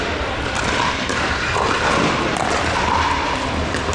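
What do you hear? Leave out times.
Basketball game noise.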